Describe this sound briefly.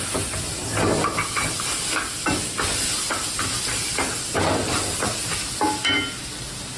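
Tempoyak (fermented durian paste) and chopped ingredients sizzling in a hot frying pan while a wooden spatula stirs and scrapes them, with frequent knocks of the spatula against the pan.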